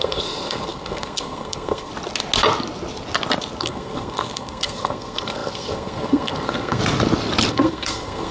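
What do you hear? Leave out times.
Close-up eating sounds of cooked spiny lobster: wet chewing and biting of the meat, with irregular sharp clicks and crackles as it is bitten and pulled from the shell.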